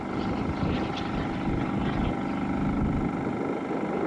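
Small kerosene-burning turbine engine of a radio-controlled model jet running, a steady sound with several held tones.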